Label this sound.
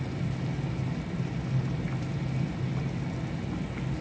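frying pan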